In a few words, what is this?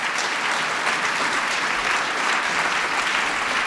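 applause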